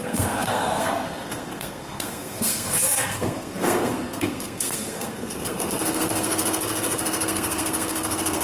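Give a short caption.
Industrial CNC twin-needle sewing machine with a rotating head stitching at speed, a fast, steady needle hammering. The stitching stops and restarts several times.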